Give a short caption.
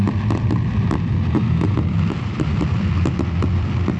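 Fireworks display: a dense, unbroken run of bangs and crackles from aerial shells and fountains, over a steady low rumble.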